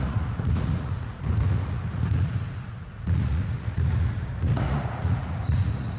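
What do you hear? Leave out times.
Basketballs bouncing on a hardwood gym floor: an irregular run of dribbles and thuds from several balls.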